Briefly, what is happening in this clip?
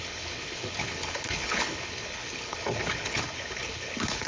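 Water splashing and sloshing as debris is worked loose in a clogged culvert.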